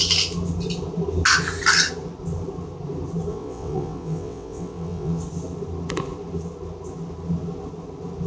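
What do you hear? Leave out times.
Hands squeezing and kneading a clear glitter slime packed with foam beads (floam), giving scattered soft crackles and pops, two of them louder, over a steady low hum.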